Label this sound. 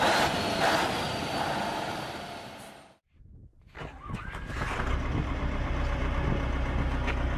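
diesel engine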